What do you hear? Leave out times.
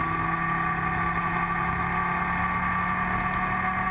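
IAME Leopard 125cc two-stroke racing kart engine running hard and steadily.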